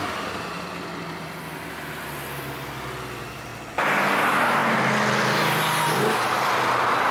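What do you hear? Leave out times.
A procession of cars, classic muscle cars among them, driving past close by, with engines rising and falling in pitch as they pass over a steady wash of tyre and road noise.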